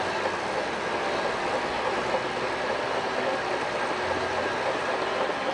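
Shantui DH17 crawler bulldozer at work: a steady clatter and squeal of its steel tracks over the running engine.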